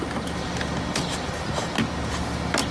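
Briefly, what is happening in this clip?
Plastic door sill trim on a Tesla Model S being pried at with a flat plastic pry tool, giving scattered sharp clicks and snaps as it works against the trim's pin clips.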